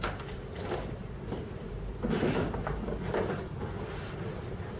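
Clothing rustling as it is handled and put on: soft, irregular rustles with a few short clicks, the loudest rustle about halfway through.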